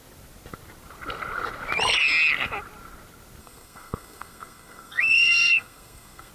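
One-year-old baby squealing with delight twice: a longer excited squeal about two seconds in, then a high squeal that rises and holds briefly near the end.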